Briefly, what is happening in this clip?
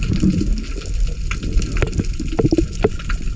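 Water sounds as a spearfisher dives.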